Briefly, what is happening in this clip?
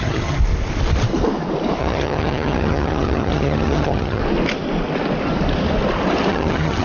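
Sea waves washing against shore rocks, with wind buffeting the microphone.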